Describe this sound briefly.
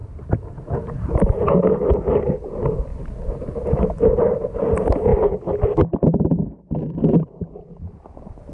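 Water sloshing and churning in a kiddie pool full of water beads, heard muffled through a submerged GoPro, with rapid clicks and knocks close to the camera.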